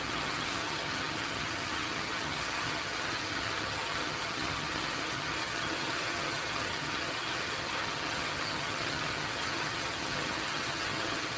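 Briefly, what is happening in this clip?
Sawmill band saw and its log-carriage machinery running: a loud, steady, even noise with a constant low hum underneath.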